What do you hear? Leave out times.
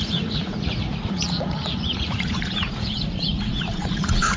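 Many birds chirping, with light splashing and trickling of water as a small redtail catfish is released by hand at the water's edge.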